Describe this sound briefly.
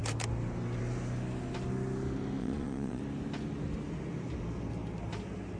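Street traffic: cars driving past close by, their engine notes rising and falling in pitch over a steady low rumble.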